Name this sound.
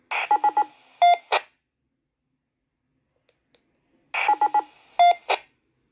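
two-way radio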